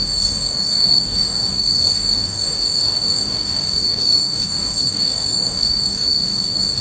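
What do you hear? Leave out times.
Insects droning in a steady, high-pitched whine made of two unbroken tones, typical of tropical cicadas.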